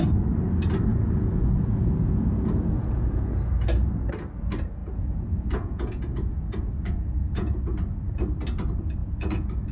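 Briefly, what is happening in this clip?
Hand ratchet wrench clicking in short, repeated strokes as the mounting nuts of a trailer's air brake chamber are backed off.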